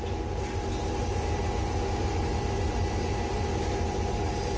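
Kobelco CKE2500-G crawler crane's diesel engine idling, heard from inside the operator's cab: a steady low hum with a faint steady whine above it.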